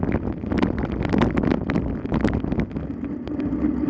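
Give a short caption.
Wind buffeting the microphone, with frequent knocks and rattles.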